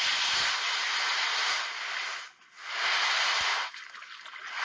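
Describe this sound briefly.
A heavily loaded inflatable boat hull dragged across sand.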